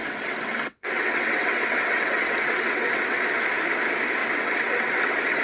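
Fountain water jets spraying and splashing down into the pool, a steady rushing hiss that drops out briefly about half a second in.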